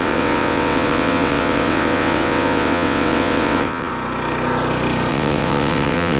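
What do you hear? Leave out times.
Small single-cylinder Powerease petrol engine on a pressure washer, running steadily on choke just after a cold start, with the hiss of the high-pressure spray from the gun.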